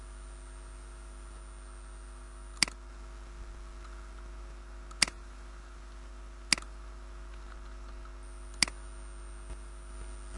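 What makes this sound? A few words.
computer mouse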